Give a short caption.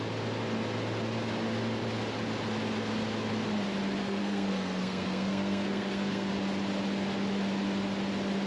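Motorboat engine running at speed, a steady engine tone over the rushing, churning water of the wake.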